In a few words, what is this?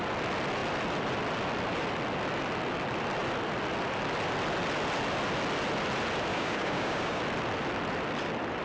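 wind noise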